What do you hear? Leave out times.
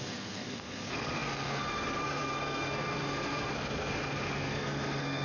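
Mil Mi-26 twin-turboshaft heavy helicopter in flight, heard from inside the cabin: loud steady turbine and gearbox whine over rotor and airflow noise.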